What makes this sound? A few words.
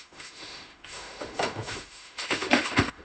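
frying pan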